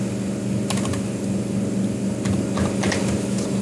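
A few scattered computer keyboard keystrokes, single faint clicks at uneven intervals over a steady low hum.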